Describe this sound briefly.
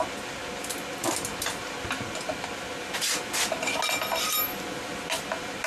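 Hand tools clinking and tapping on the metal screws and frame of an electric unicycle's hub motor.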